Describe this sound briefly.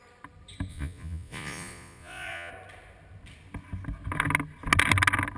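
Futsal play on an indoor court heard through a GoPro action camera moving with the players: a steady run of short knocks from footsteps, ball kicks and the camera's own jolts, with players calling out now and then.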